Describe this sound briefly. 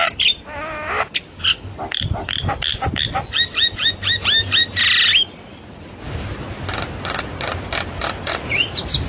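Javan myna (jalak kebo) singing in full voice: fast rattling runs of repeated notes mixed with harsh squawks and whistled notes, broken by short pauses.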